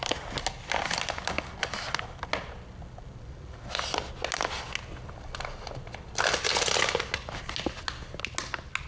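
Crinkling and crackling of a twist-wrapped peanut snack's wrapper as it is handled and unwrapped, in three spells of rustling with quiet gaps between.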